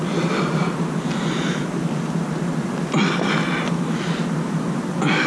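A man breathing hard from a bodyweight workout, with a steady rhythm of noisy breaths and then two loud forceful exhales about two seconds apart in the second half.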